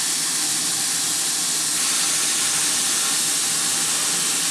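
Belt grinder running at full speed with a worn 36-grit belt, grinding the edge of an 80CrV2 steel chef's knife blade: a steady, high hiss of abrasive on steel.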